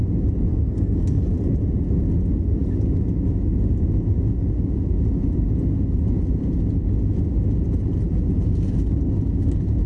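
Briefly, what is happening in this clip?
Jet airliner cabin noise in the climb after takeoff: the engines and rushing air make a loud, steady, deep roar.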